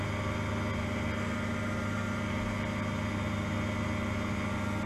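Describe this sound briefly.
Two-stroke engine of a Challenger ultralight running steadily at an even pitch, heard from the open cockpit.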